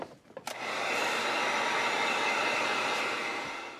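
Heat gun blowing steadily, drying the fresh airbrushed paint on a lipless crankbait. It starts with a click a little under a second in and trails off near the end.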